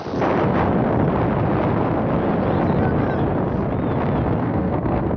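Wind buffeting the phone's microphone: a loud, deep noise that comes up about half a second in and holds steady.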